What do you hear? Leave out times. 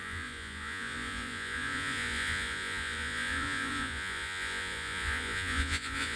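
Snowmobile engine racing around a snowcross course, revving up and dropping back many times as the throttle is opened and eased, heard from on the sled. Low thumps come and go underneath.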